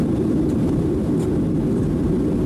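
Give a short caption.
Steady cabin noise of a Boeing 737-700 in flight, heard from a seat beside the wing: its CFM56-7B jet engines and the rushing airflow make an even, unbroken low rumble.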